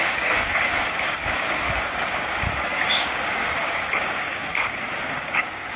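Steady rustling hiss of walking outdoors on a dirt path, with a few soft clicks or footfalls in the second half.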